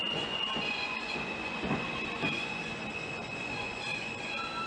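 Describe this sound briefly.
NYC Subway N train of stainless-steel cars passing close by, wheels squealing on the rails with a high-pitched squeal that shifts pitch in steps, over steady rumble and clicks from the rail joints.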